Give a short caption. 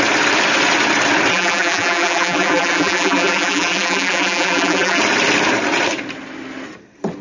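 Banknote counting machine running through a stack of notes.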